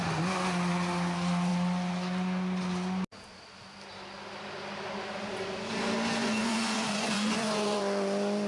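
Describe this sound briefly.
Rally car engines at high revs, one car after another.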